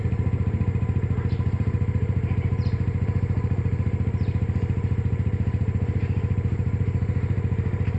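A small engine running steadily, a rapid, even throb that does not change.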